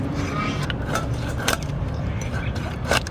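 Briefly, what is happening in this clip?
A large muchal catfish being scraped and cut against an upright bonti blade.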